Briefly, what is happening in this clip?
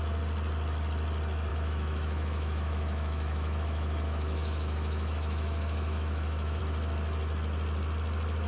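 Farm tractor's engine running steadily while pulling a row-crop cultivator through a corn field.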